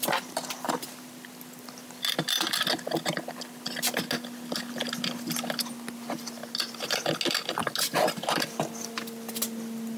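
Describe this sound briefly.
Irregular small clicks, scrapes and rattles of hands fitting a wah pedal's bottom cover and driving its screws back in, with a faint steady hum underneath.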